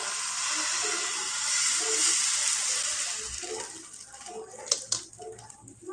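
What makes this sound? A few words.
frying batter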